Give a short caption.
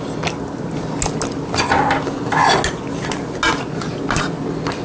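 A person chewing and smacking their lips close to the microphone while eating braised pomfret and rice.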